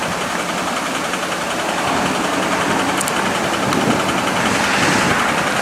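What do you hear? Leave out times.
Heavy trucks' diesel engines running in the distance, a Kenworth T909 prime mover and a Mack Titan pull truck moving an oversize load, under wind buffeting the microphone.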